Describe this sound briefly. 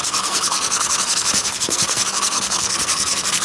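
Scotch-Brite sticky lint roller rolled over a dog-hair-covered sock.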